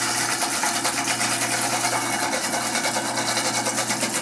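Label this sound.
blender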